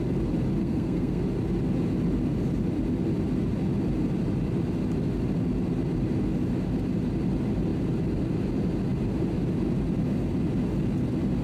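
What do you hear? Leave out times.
Airbus A320neo's jet engines running steadily: an even low rumble with a faint steady hum, unchanging throughout.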